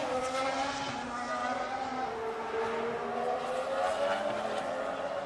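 A 2015 Formula One car's turbocharged V6 hybrid engine running past at racing speed, its note falling and then climbing again.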